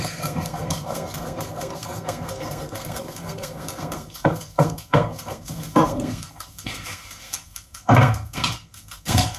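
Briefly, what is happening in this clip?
Wooden spatula stirring thick corn porridge in a pot, with scattered knocks and scrapes of the spatula against the pot at irregular moments over a faint steady hum.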